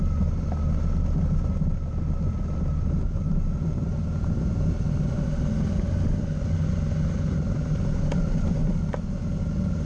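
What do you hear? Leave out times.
Motorcycle engine running at low speed.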